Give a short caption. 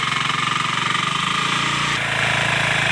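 Walk-behind power tiller engine running steadily with a rapid knocking beat while its rotary tines work through loose soil.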